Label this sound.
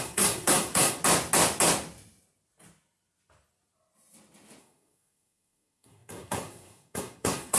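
hammer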